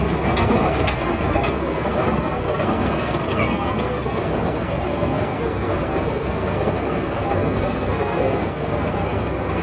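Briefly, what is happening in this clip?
Gear-cutting machine running steadily as its cutter works through a stack of steel sprocket blanks under coolant.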